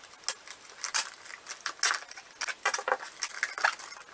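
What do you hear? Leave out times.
Brown packing tape being pulled off the roll in short, sharp rips, several times over, with cardboard handled and tape pressed onto the box in between.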